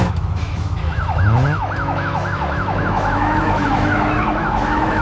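Emergency-vehicle siren in a fast yelping wail, about three rises and falls a second, starting about a second in, after a vehicle engine revs up.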